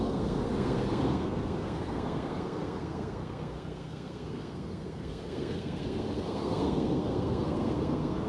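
Ocean surf breaking and washing up a sand beach, with wind rumbling on the microphone. The wash swells near the start and again about two-thirds of the way through.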